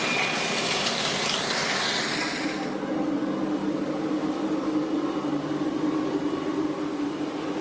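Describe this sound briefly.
Steady industrial noise of an aggregate processing plant running: a low drone.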